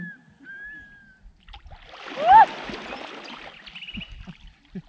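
Splashing as a swimmer plunges and strokes through cold lake water, loudest about two and a half seconds in, with a short yelp at the biggest splash.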